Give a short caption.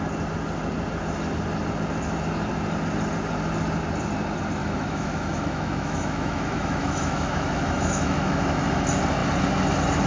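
Alsthom ALS-class diesel-electric locomotive with a Caterpillar engine running as it hauls a train of tank wagons closer, its steady engine hum growing louder.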